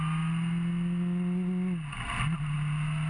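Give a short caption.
Suzuki GSR600's inline-four engine under way.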